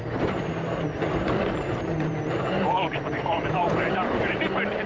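Onboard sound of a Volkswagen Polo R WRC rally car, its 1.6-litre turbocharged four-cylinder engine running at speed on a gravel stage, with a steady engine note under road noise.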